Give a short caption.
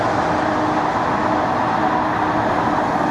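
A train running past on the rails.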